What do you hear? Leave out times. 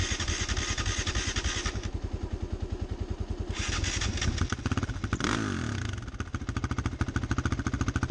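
Single-cylinder dual-sport motorcycle engines running off-road: a Kawasaki KLR650 running close by while a Honda CRF450X ahead works its way up rough ground.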